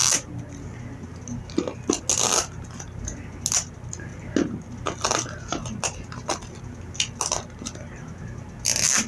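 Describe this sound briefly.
Plastic wrapping on a LOL Surprise Pets ball being picked at and torn by hand. It comes as scattered short rips and crinkles with long quiet gaps between, a layer that is hard to open.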